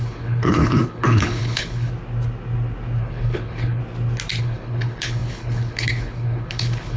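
Small sharp metal clicks and clinks from handling the parts of a fishing reel being taken apart. There is a quick cluster of clicks about half a second in, then single clicks a little under a second apart.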